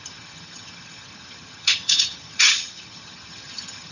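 Four sharp plastic clicks in quick succession about two seconds in, the last one loudest: a stylus tapping and striking a tablet screen while handwriting an equation.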